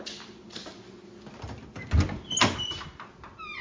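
Interior door being opened: two knocks about two seconds in, then a brief squeaky creak near the end.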